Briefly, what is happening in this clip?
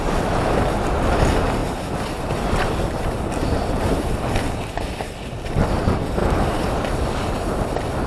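Wind rushing over the camera's microphone while skiing downhill, mixed with the skis running over packed snow. A steady noise that swells and eases.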